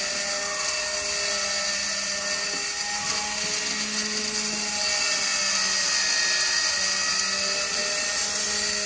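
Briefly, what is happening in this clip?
Electric rotisserie spit motor running steadily.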